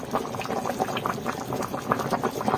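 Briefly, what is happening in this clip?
Menudo stew simmering in a pan: a steady bubbling with many small pops of the thick tomato sauce.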